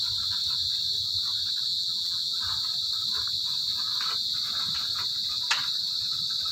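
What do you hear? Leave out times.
A steady, high-pitched insect chorus that carries on unbroken, with a few faint scattered clicks.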